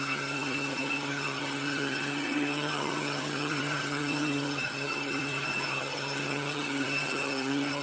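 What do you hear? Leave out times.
Royal commercial upright vacuum running steadily on carpet, pulling dry soil out ahead of cleaning.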